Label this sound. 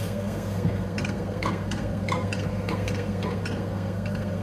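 spatula stirring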